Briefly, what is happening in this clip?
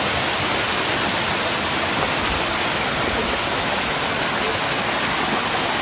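Steady rush of a waterfall, a gentle cascade down a mossy rock face splashing into a shallow pool.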